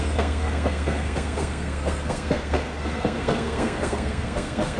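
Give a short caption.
A Long Island Rail Road DM30AC diesel locomotive passing: a short blast of its horn.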